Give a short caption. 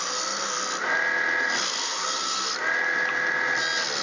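775 DC motor spinning a sanding disc.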